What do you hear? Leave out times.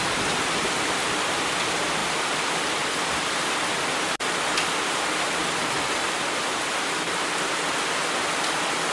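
Heavy rain pouring down in a dense, steady hiss.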